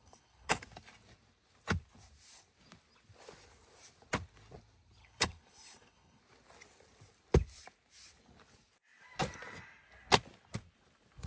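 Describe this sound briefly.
A digging tool striking into earth.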